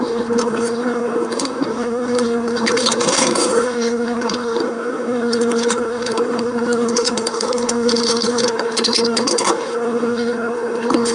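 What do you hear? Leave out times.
A steady electrical hum, with scattered clicks, scrapes and rustles from handling a small metal mint tin and a deck of playing cards.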